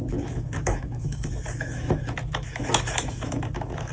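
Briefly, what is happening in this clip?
Paper being folded and creased by hand: irregular crinkles, scrapes and small clicks over a steady low hum.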